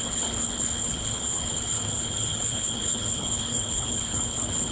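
Steady chorus of night insects, several continuous high-pitched trills holding without a break, over a low rumble.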